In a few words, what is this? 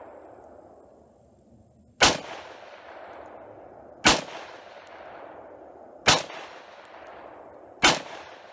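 rifle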